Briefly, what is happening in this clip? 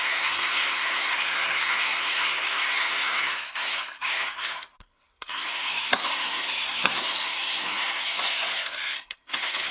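Small electric drive motors and plastic gearboxes of a 1/24-scale radio-controlled M1A2 Abrams toy tank running with a steady mechanical whirr as it drives. The sound cuts out and starts again several times as the tank stops and moves off.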